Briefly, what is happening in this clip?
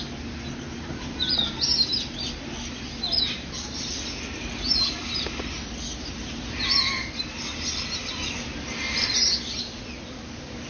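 Parrots calling in a walk-through aviary.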